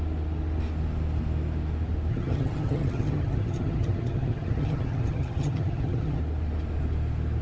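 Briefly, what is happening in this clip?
Steady low drone of a bus in motion heard from inside its cabin: engine and tyre noise on a multi-lane highway.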